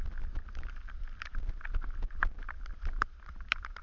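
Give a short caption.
Mountain bike descending a dirt trail, heard from a camera on the handlebars: wind rumbling on the microphone over the hiss of tyres on dirt, with frequent clicks and rattles from the bike as it hits bumps.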